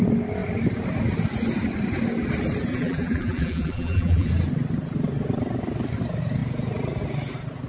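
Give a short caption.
Road traffic: vehicles driving past with engine hum and tyre rush.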